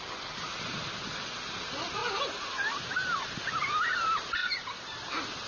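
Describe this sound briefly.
Waterfall: a steady, even rush of falling water.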